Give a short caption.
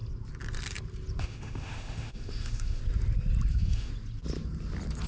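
Fishing reel being cranked during a lure retrieve, with scattered clicks and knocks from handling the rod and reel over a low rumble.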